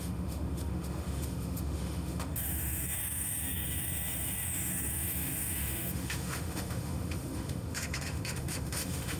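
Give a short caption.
Light scrapes, taps and rustles of moulding sand being brushed, sieved and pressed by hand into a metal casting flask, over a steady low hum.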